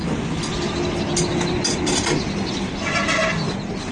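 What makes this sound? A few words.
wrench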